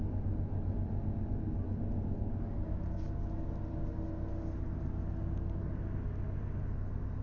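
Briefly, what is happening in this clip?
Scania DC12 12-litre straight-six diesel of a 2006 Scania K124IB coach pulling under way.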